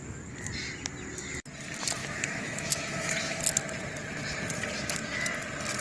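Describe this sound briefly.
Outdoor ambience with faint rustling and small clicks as a nylon cast net is handled by hand on a muddy bank.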